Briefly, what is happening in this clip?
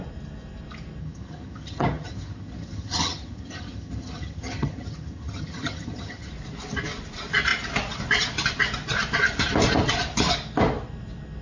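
Wire whisk beating a thin, pancake-like batter in a ceramic mixing bowl.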